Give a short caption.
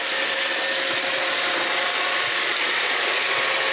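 iRobot Roomba 694 robot vacuum running over rough outdoor concrete and asphalt: the steady whir of its vacuum motor and brushes, with several steady whining tones.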